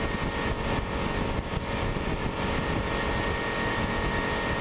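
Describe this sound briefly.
Motorboat engine running steadily under way, with wind and water rushing past.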